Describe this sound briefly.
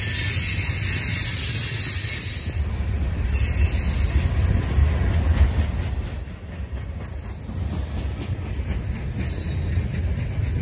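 BNSF freight train rolling past: a steady low rumble of freight cars on the rails, with a few faint high wheel squeals.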